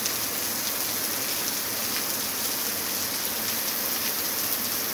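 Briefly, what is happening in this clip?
Steady heavy rain falling on a wet paved courtyard: an even hiss with many small drop ticks.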